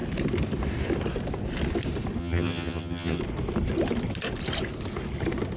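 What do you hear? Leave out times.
Pedal-drive kayak moving slowly through calm water: a steady low rumble of the drive and the water along the hull.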